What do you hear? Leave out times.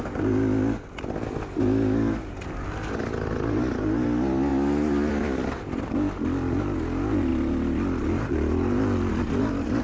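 Two-stroke Beta 300 enduro motorcycle engine under hard riding, revving up and down over and over as the throttle is opened and shut, with a few short knocks along the way.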